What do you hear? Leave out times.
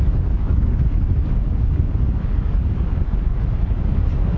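Jet engines of a departing Airbus A320-family airliner at climb thrust: a steady, loud low rumble as it climbs away.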